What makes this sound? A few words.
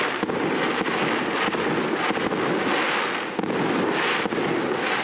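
fireworks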